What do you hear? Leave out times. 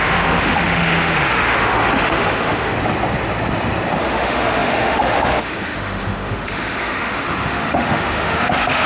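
Road traffic driving across a bridge: vehicles passing close by with a low engine hum and tyre noise that swell and fade.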